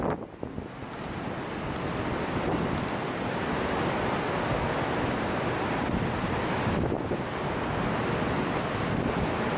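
Wind gusting on the microphone over choppy sea waves washing against breakwater rocks.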